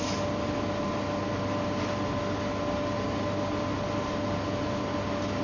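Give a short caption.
JET 22-44 OSC oscillating drum sander running steadily, its motor giving a constant hum, with a loud hiss of the abrasive drum sanding a ziricote board as it feeds through.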